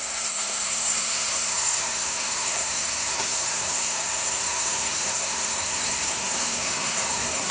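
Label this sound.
machine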